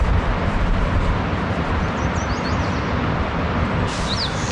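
Small birds chirping faintly now and then, a few short high calls about halfway through and again near the end, over a steady rushing outdoor background with a low rumble.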